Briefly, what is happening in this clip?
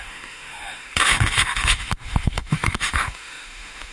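Gusty rushing noise and sharp knocks on the microphone of a handheld action camera as it is moved about, with voices faintly in the background.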